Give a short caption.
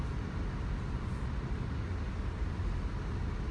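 Steady road and engine noise of a car on the move, heard from inside the cabin: a low rumble with an even hiss above it.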